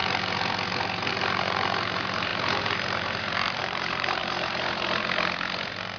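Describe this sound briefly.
40 hp drum wood chipper with its diesel engine running while a log is fed in and cut into chips: dense wood-cutting noise over the steady engine.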